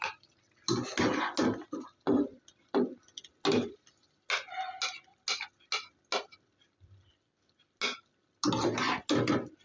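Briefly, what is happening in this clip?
Slotted nylon spatula scraping and knocking against a nonstick wok as cooked potato slices are scooped out and served onto a plate: an irregular run of short knocks and scrapes with brief silences between.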